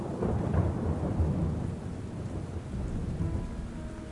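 Rolling thunder over steady rain. The low rumble is strongest in the first second or two and then slowly fades under the rain.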